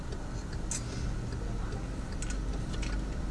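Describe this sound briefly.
Car cabin at low speed: the engine and tyres make a steady low rumble as the car creeps forward.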